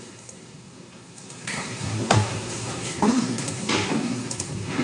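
Irregular clunks, knocks and rustling of things being handled at a desk, starting about one and a half seconds in and going on in a loose run of a few seconds.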